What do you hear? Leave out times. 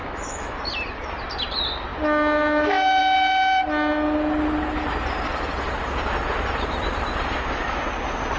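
English Electric Class 40 diesel locomotive approaching and passing under power.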